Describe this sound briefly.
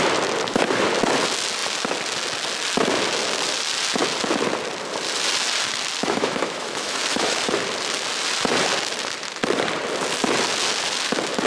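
Aerial fireworks display: a rapid run of shell bursts.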